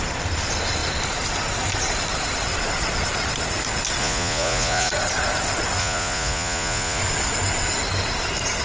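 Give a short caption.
A steady, high-pitched insect trill that does not vary, with a few faint chirps from birds.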